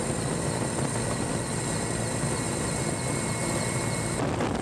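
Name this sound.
helicopter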